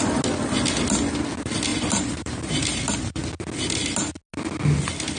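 Knitting needles clicking faintly and irregularly as stitches are worked, with soft rustle of yarn being handled.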